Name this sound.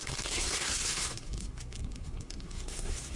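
card pack wrapper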